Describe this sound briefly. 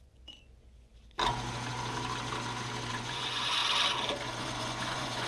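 Drill press running with a twist drill cutting into a cast-iron lathe tailstock, a steady scraping hiss over the motor's hum that swells a few times as the bit bites.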